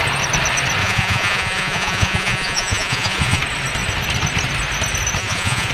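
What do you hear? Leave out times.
Model Class 66 diesel locomotive and its container wagons running past on the layout's track.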